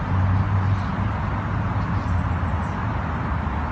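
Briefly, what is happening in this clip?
Steady hum of city traffic, a low rumble without breaks.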